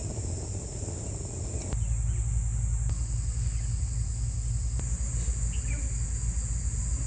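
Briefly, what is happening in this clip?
Outdoor garden ambience: insects buzzing steadily at a high pitch.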